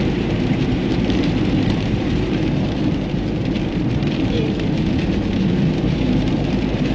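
Steady tyre and road noise of a car driving, heard from inside the cabin, with a low hum underneath.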